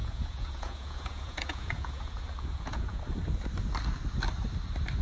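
Wind buffeting a phone microphone outdoors, a loud low rumble, with a few sharp clicks or knocks scattered through the middle.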